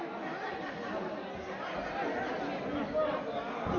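Wrestling crowd chattering and calling out, many voices overlapping and no single speaker clear, with a short thump near the end.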